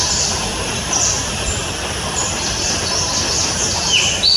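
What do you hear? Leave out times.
Wild birds calling.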